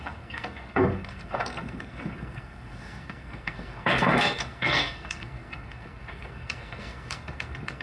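Metal hand tools and fittings clinking and knocking as a mechanic works on a diesel fuel filter housing, with a sharp knock about half a second in and a louder clatter about three and a half seconds in.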